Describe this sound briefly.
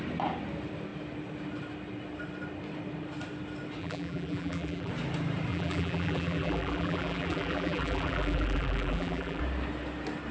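Rolled ice cream machine's refrigeration unit humming steadily while metal spatulas scrape and tap across its cold steel plate, spreading the ice cream mix.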